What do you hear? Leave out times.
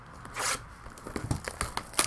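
Clear plastic shrink-wrap being torn and crinkled off a sealed box of trading cards.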